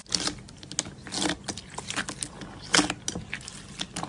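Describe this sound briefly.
Hands squishing and pressing slime, much of it mixed with small foam beads, making crunching, crackling and sticky popping sounds in quick irregular crackles.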